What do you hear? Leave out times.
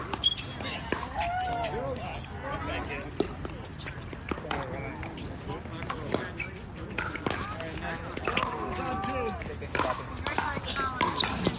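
Pickleball rally: repeated sharp pops of paddles striking the plastic ball, irregularly spaced, with people talking in the background.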